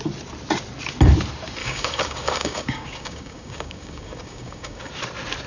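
Hands handling paper and bookbinding materials on a table: a few light taps, one sharp knock about a second in, then soft paper rustling and faint ticks.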